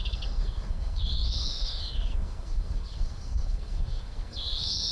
Paxi, Greece - Dawn above Lakkos Beach, Paxos, Greece
Recording from villa above Lakkos Beach on Paxos Island, Greece. Made on 22nd June 2016 possibly around 6am in the morning. Bird sounds include Green Finch and other unidentified birds.